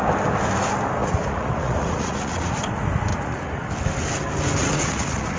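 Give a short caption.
Clear plastic packaging bag rustling and crinkling as it is handled and pulled off an electric griddle.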